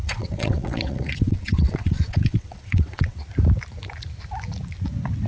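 A pug biting and chewing a dog treat: irregular crunches and teeth clicks for about the first four seconds, then fewer clicks over a steadier low sound as its nose goes down to the fabric.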